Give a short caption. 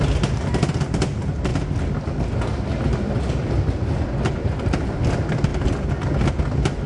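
Electric bumper cars running on a metal-plated floor: a steady low rumble with irregular clicks and knocks.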